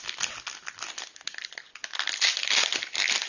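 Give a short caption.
Foil wrappers of Pokémon card booster packs crinkling as they are handled and torn open.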